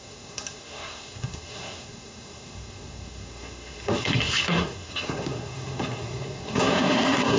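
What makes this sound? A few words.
keyboard, printer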